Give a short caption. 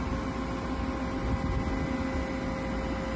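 JLG 4013 telehandler's Perkins diesel engine running steadily with a steady hydraulic whine as the telescopic boom retracts and lowers.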